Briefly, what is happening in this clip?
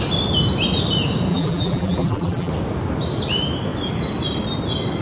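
Small songbirds singing in repeated bouts of rapid high chirps and trills over a steady background hiss.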